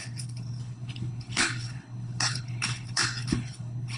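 Metal spatula cutting into a cheesy baked casserole and scraping and clicking against the baking dish: a handful of sharp clicks and short scrapes, the loudest about one and a half seconds in, over a low steady hum.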